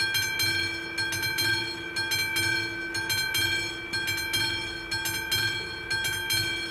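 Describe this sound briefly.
Classic electric bell of an AŽD 71 level-crossing signal ringing continuously with rapid, even strokes and a steady metallic tone: the crossing is warning of an approaching train.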